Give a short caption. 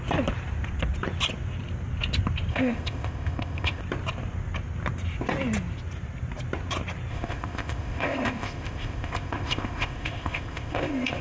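Tennis rally on an outdoor hard court.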